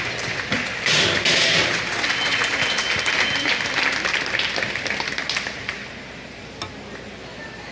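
Audience applauding for about six seconds, with two loud sharp bursts about a second in, then dying away. A couple of faint clicks follow.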